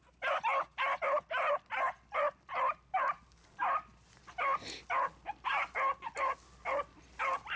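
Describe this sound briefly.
Hunting beagles giving tongue while running a scent trail.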